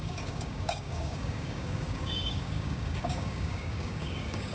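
Steady roadside traffic rumble, with a couple of sharp metal clinks of a spatula on an iron griddle, about a second in and again past the middle.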